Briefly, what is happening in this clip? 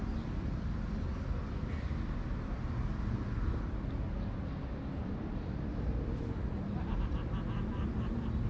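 Steady low outdoor rumble.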